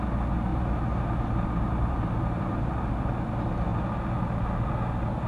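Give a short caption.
Steady in-flight cabin noise of a Boeing 767-300ER: a constant drone of engines and airflow.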